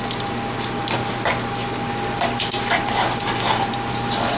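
Thick cream cheese sauce being stirred with a wooden spatula in a skillet: soft wet squelches and scattered small clicks of the spatula against the pan, a few sharper ones about halfway through, over a steady low hum.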